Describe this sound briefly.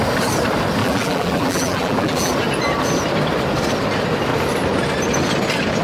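Amemiya No. 21 narrow-gauge steam locomotive approaching, with a loud steady hiss of steam from its open cylinder drain cocks.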